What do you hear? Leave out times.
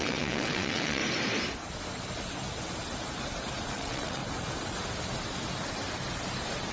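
Typhoon wind and driving rain, a steady rush of noise.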